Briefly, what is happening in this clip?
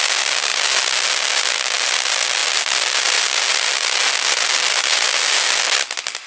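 Caliber 'Wishful Thinking' 500 g firework fountain spraying sparks with a steady hiss.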